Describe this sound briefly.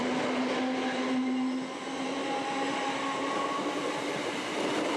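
Class 321 electric multiple unit running past and away, its traction motors whining with a tone that rises in pitch while the wheels clack over rail joints and points.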